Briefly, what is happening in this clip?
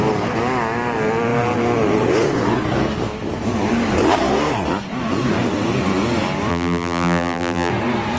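Motocross sidecar outfits' engines racing hard, the note climbing and dropping again and again with the throttle as they take the hill.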